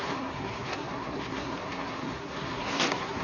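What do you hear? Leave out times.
Goats browsing on leafy cut branches, making a couple of brief leaf rustles over a steady outdoor background hiss.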